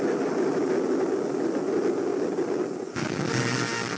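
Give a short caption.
Steady rumbling noise on an old film soundtrack.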